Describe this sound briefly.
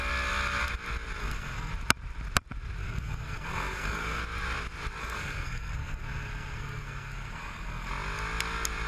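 Side-by-side off-road vehicle's engine running under load, its revs climbing and dropping again and again as the throttle is worked on a dirt track, over a steady rush of wind and drivetrain noise. A few sharp knocks cut through.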